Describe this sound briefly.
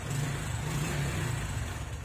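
Honda RS125 Fi single-cylinder four-stroke engine running in gear on the centre stand, driving the freely spinning rear wheel.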